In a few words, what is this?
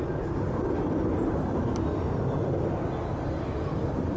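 ambient noise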